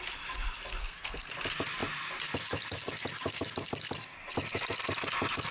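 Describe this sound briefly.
Rapid mechanical clicking, like a ratchet or clockwork, starting slowly and speeding up into a dense rattle.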